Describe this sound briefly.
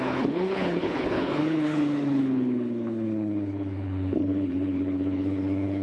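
12-valve VR6 engine and its loud, near-open exhaust under a hard pull.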